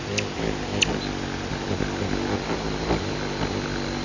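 Hummingbird wings humming as birds hover and dart around a feeder, the hum swelling and fading as they come and go. Two short, high chip notes come about half a second and a second in.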